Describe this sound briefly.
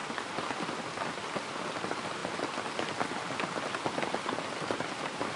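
Steady rain: an even hiss dotted with many small ticks of drops striking a surface, unchanging throughout.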